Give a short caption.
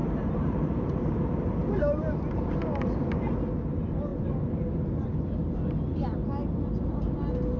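Steady cabin noise of an Airbus A320neo in flight: the even drone of its CFM LEAP-1A engines and airflow, with a steady hum running through it.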